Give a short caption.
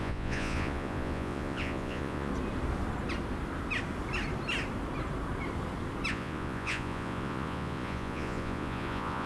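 Village outdoor ambience.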